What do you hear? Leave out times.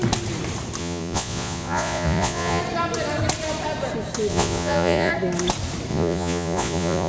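A long jump rope slapping the wooden gym floor over and over as it is turned, in sharp, irregular smacks.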